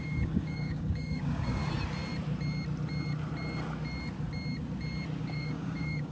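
Garmin Echo 551dv fishfinder's shallow-water alarm beeping steadily, about two short beeps a second, cutting off near the end. The alarm signals that the water under the boat has become shallow, reading 0.9 m. A steady low hum runs underneath.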